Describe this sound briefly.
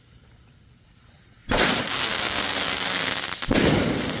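Fireworks going off: a sharp bang.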